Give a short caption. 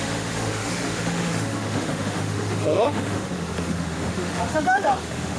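Military jeep's engine running steadily as it drives along a rough woodland track, heard from on board the open vehicle; the engine note shifts a few times as the driver changes speed.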